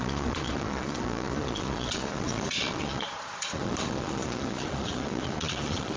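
Ball-end hex driver tightening small screws in a 3D printer's plastic extruder assembly: scattered light clicks and ticks of the tool on the screws and the plastic, the loudest about two seconds in.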